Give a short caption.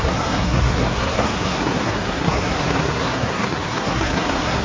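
Heavy rain falling steadily and hard during a thunderstorm, a dense, even hiss.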